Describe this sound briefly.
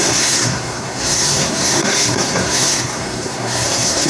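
Thin plastic grocery bag rustling and crinkling as it is handled, with a few sharp knocks against the counter.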